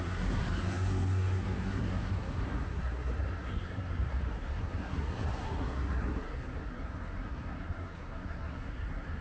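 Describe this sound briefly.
Road traffic: cars driving past close by, each pass swelling and fading over a steady low rumble of traffic.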